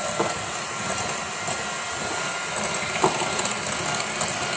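Electric hand mixer running steadily, its twin wire beaters whisking a thin liquid batter in a glass bowl, with a constant whine and a couple of brief knocks.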